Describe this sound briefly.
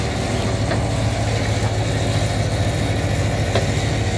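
Diesel engine of a MAZ timber truck running steadily to power its hydraulic loader crane.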